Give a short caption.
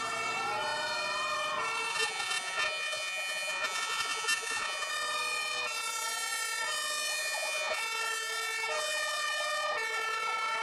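Sirens on several fire trucks sounding at once as the trucks pass.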